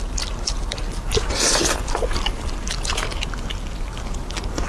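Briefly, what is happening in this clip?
Close-miked eating of cooked langoustines: chewing with irregular sharp crunches and wet mouth clicks.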